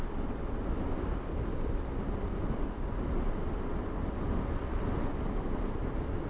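Motorcycle riding at road speed: a steady rush of wind and road noise with the engine running underneath, picked up by a helmet-mounted external microphone.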